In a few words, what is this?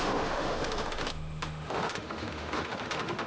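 car splashing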